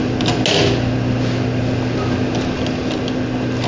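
Two small clicks from handling hardware at a CPU socket, about half a second in, the second louder. After them a steady low hum and faint ticks of handling.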